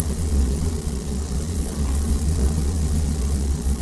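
Steady low background rumble and hum with no distinct events.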